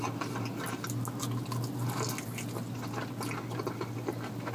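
A person chewing a mouthful of crispy fried chicken close to the microphone: faint, irregular wet clicks and small crunches, over a low steady hum.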